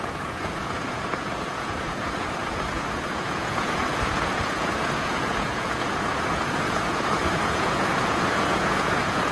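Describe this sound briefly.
Steady rain falling, an even hiss that slowly grows louder.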